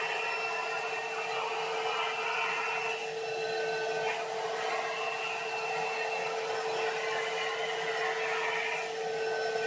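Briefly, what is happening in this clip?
Wet-and-dry tub vacuum running continuously, sucking polystyrene beanbag beads up through its hose and long pipe. It gives a steady motor hum over rushing air, and the higher part of the sound shifts now and then as the nozzle works through the beads.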